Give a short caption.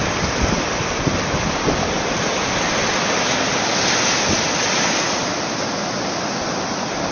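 Ocean surf washing steadily on a beach, with wind on the microphone.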